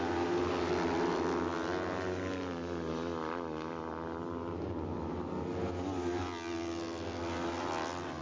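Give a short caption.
Several motorcycle-engined sprint car buggies racing on a dirt track, their high engine notes rising and falling over and over as they accelerate and lift through the corner.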